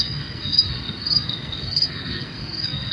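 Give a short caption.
Crickets chirping at night in a steady, even rhythm of short high chirps, over a low background rumble.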